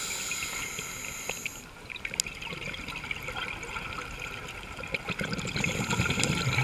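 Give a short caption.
Scuba diver breathing through a regulator, heard underwater.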